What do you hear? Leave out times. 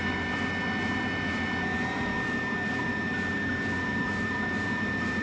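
Case IH Magnum 250 tractor running with its Krone B1000 rear disc mower working: a steady engine drone with a constant high whine from the driveline over it.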